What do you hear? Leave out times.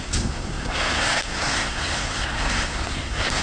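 Open fire of logs and shredded paper burning: a steady rush of flames with sharp pops and crackles, about eight in all, scattered irregularly.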